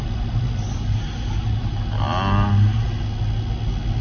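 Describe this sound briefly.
Steady low rumble of a Union Pacific autorack freight train rolling past a grade crossing, heard from inside a car's cabin.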